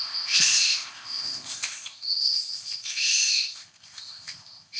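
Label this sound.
bird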